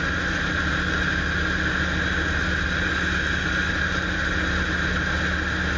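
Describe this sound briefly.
Storch light aircraft's piston engine and propeller running steadily in flight, heard from inside the cockpit as a loud, even drone that holds one pitch throughout.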